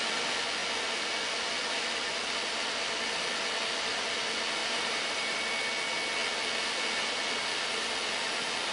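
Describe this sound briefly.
Stand mixer with a wire whisk running at high speed, whipping chocolate whipped cream in a stainless steel bowl to a stiff peak: a steady motor whine.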